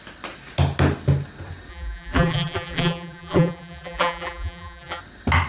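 Wooden rolling pin knocking and rolling on a wooden board while flattening a round of flatbread dough: about ten uneven dull knocks.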